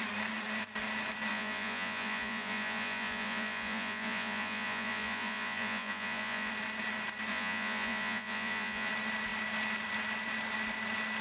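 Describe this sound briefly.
Electric countertop blender motor running hard, pureeing large red chilies and tomatoes with the other spice-paste ingredients.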